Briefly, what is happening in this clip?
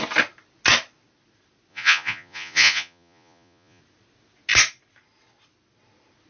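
Sharp plastic-and-metal clicks and clacks of an airsoft Glock 17 replica being worked by hand.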